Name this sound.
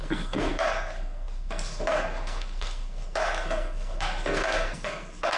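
footsteps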